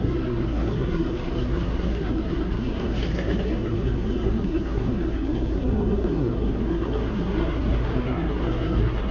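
Septic pumping truck's engine and vacuum pump running steadily, sucking out a septic tank.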